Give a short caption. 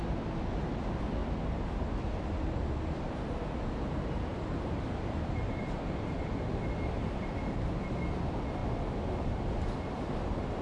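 Steady low rumbling roar of wind buffeting the microphone, mixed with city traffic noise, unchanging throughout.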